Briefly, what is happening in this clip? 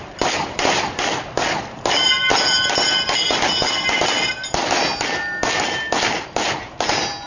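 Fast strings of competition pistol shots, with steel targets ringing when they are hit.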